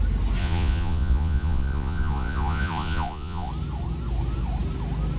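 Ambulance siren in a rapid yelp, its pitch sweeping up and down about three times a second, heard from inside a car over the steady low rumble of the car. It grows louder about halfway through, then fades.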